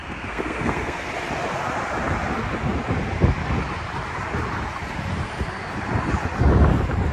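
Wind buffeting the microphone: a steady rushing with irregular low gusts, the strongest about three seconds in and near the end.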